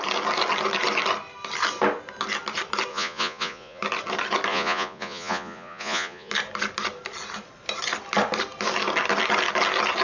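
Metal spoon stirring thick mayonnaise sauce in a paper bowl, scraping the bowl in quick repeated strokes with a few short pauses.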